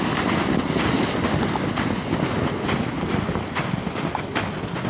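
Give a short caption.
Boots crunching step by step in snow while a deer carcass is dragged across the snow by its antlers, with a steady scraping hiss under the footsteps.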